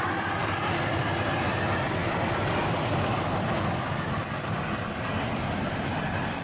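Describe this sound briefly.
Rice combine harvesters running steadily under load while cutting rice: a loud, continuous mechanical din from the engine and the cutting machinery, with a faint steady high whine above it.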